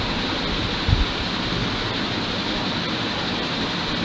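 Steady hiss of background noise, with one brief low thump about a second in.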